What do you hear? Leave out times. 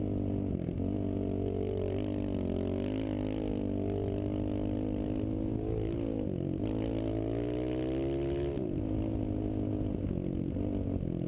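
Off-road vehicle engine running under load across soft sand, heard from the rider's helmet, its revs rising and falling several times.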